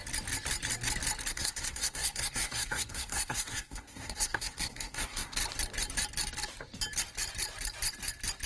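Metal balloon whisk beating egg yolks for hollandaise in a pot over a steam bath, scraping the pot in rapid, even strokes. The yolks are being whisked non-stop so they thicken without curdling.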